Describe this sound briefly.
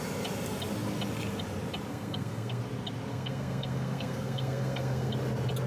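Car cabin at a standstill.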